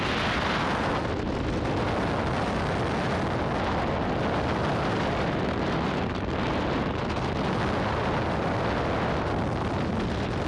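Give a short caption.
Freefall wind rushing over the camera's microphone: a loud, steady rush of air with a few brief swells.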